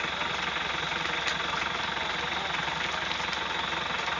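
A vehicle engine idling steadily, with faint scattered crackles from the dry grass burning.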